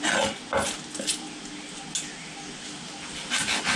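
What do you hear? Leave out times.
A large knife chopping and scraping tilapia on a wooden chopping block, with scattered knocks and rasping strokes.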